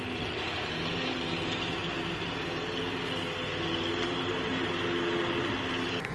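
Dassault Rafale fighter jets in flight, a steady jet-engine noise with a wavering low drone in it. The higher part of the noise drops away near the end.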